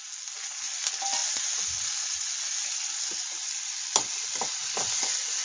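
Sliced onions frying in hot oil in a metal kadai: a steady sizzle. A metal ladle stirs and scrapes through them, knocking against the pan a few times, the sharpest tap about three and a half seconds in.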